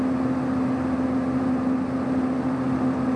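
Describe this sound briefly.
Stationary locomotive's machinery running steadily with a constant hum, mixed with the rush of compressed air escaping from a leaking UL valve that has cut off its tractive effort.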